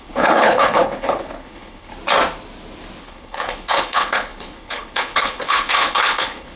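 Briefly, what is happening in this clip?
Hands handling wooden jig parts on a paper-covered plywood sled.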